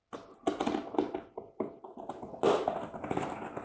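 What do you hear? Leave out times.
Hands handling a boxed model train and its packaging.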